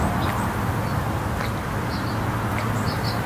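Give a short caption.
Small birdbath fountain pump bubbling water steadily.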